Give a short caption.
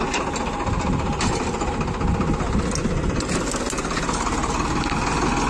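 Tractor diesel engine running steadily under load while pulling a three-bottom mouldboard plough through dry, cloddy soil.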